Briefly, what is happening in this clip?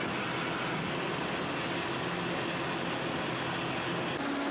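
Diesel engines of heavy earthmoving equipment running steadily, the sound changing abruptly a few times.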